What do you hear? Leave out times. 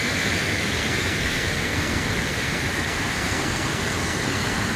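Steady, loud rushing of water falling in a waterfall, an even noise with no breaks.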